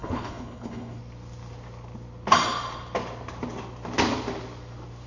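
Someone rummaging through workshop gear: a few sharp knocks and clatters, the loudest nearly two and a half seconds in, over a steady low hum.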